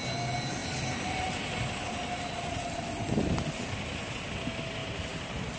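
City bus engine running as the bus pulls away and drives off, a steady low rumble with a faint steady whine. The sound swells briefly about three seconds in.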